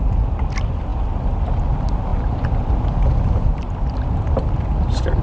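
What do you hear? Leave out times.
Steady low rumble of water moving against the side of a boat, with a few faint light splashes and ticks as a musky is held by the tail in the water.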